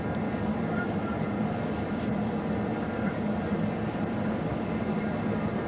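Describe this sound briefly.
Steady, unchanging rumble of an idling vehicle, with a low hum.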